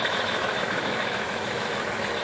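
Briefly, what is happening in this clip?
Diesel engines of a passing loaded container barge running steadily, over the rush of water along its hull.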